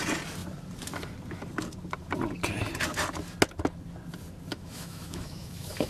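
Irregular clicks, taps and short scrapes of hand work on a car's front suspension, metal parts and tools being handled, over a low steady hum. A louder rubbing sound comes near the end.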